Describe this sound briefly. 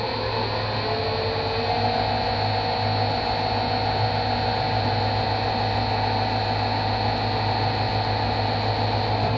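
7x14 mini lathe running through its HTD toothed drive belt and new belt tensioner roller.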